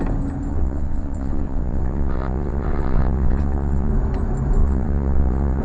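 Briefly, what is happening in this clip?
A car's engine and tyre rumble heard from inside its cabin while driving.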